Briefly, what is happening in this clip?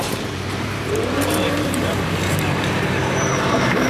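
Several race car engines passing at speed, their pitch rising and falling through gear changes and overlapping as one car follows another.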